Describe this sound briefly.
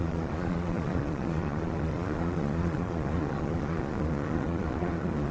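Ring rolling mill running steadily as it rolls a red-hot steel ring blank into a tapered roller bearing outer ring: a loud, continuous mechanical drone with a steady low hum.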